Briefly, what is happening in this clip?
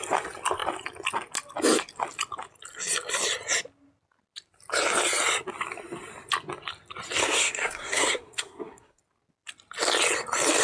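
Close-miked chewing and crunching as a person eats pig nose and rice by hand.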